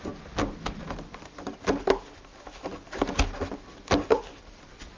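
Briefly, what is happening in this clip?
Irregular soft clicks and taps of hand-knotting a carpet on an upright loom, hands working yarn against the taut warp threads.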